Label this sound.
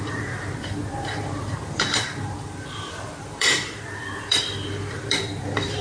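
knife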